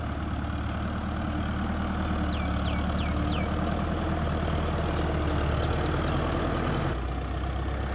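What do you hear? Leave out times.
Fiat 640 tractor's four-cylinder diesel engine running steadily as the tractor pushes and levels dirt with its front blade.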